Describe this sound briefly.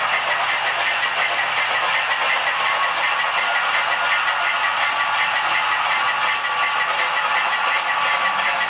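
H0-scale model trains running on the layout: a steady rattling of wheels on the track as the model Big Boy steam locomotive pulls its freight train, with a quick regular beat running through it and a few sharp clicks.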